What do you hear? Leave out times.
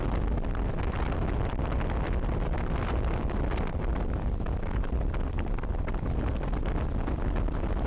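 Wind rushing over the microphone on a moving motorcycle, a steady loud low rumble, with the bike's engine running underneath.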